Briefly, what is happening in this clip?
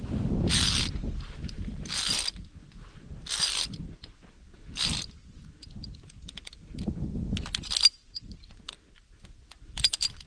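Via ferrata lanyard carabiners sliding and scraping along the steel safety cable.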